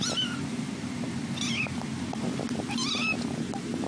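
Young kitten mewing: three short, high mews about a second and a half apart, with a few sharp clicks among them, the loudest just at the start and near the end.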